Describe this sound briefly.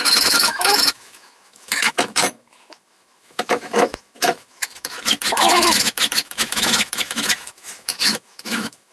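Metal hand files and small tools handled on a wooden workbench: irregular short scrapes and rubs with a few sharp clicks, broken by pauses.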